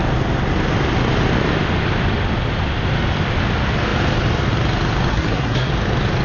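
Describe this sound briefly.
Steady street-traffic noise heard from a moving motorbike: engine, tyre and wind noise, with scooters passing close by.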